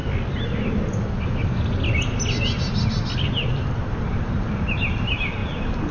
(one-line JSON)
{"title": "Alpharetta Hwy, Roswell, GA, USA - Birds & Traffic In Roswell Professional Park", "date": "2021-03-06 15:36:00", "description": "Birdsong in the middle of a small business park. I was present in this location to drop off vintage audio equipment to a repair shop, and these are the sounds that could be heard just a few shops down. Traffic sounds can be heard from the nearby Alpharetta Highway, and an HVAC fan can be heard to the right. Other sounds can be heard from the surrounding buildings. EQ was done in post to reduce rumble.\n[Tascam DR-100mkiii & Roland CS-10EM binaural earbuds w/ foam covers & fur]", "latitude": "34.05", "longitude": "-84.33", "altitude": "332", "timezone": "America/New_York"}